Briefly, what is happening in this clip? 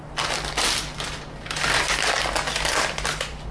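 Hands handling 3D-printer kit parts and their plastic packaging.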